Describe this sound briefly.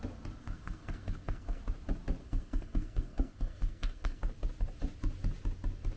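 Wooden bread docker with metal pins stamped over and over into flatbread dough on a wooden board.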